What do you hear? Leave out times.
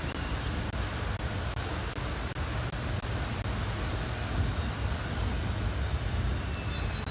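Steady low outdoor rumble of distant road traffic, with a few faint high short tones.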